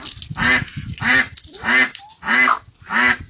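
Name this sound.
poultry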